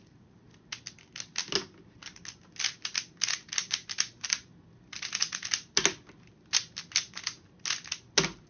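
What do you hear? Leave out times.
3x3 speed cube being turned one-handed: quick runs of clicking plastic layer turns in bursts, with short pauses between them.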